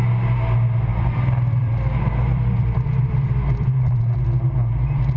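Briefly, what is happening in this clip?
Tuned Suzuki Swift Sport Stage 2 four-cylinder engine at track speed, heard from inside the cabin over loud road and wind noise.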